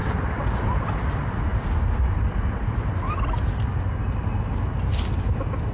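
Domestic turkeys feeding, giving a few faint, short calls over a steady low background hiss, with light scattered clicks.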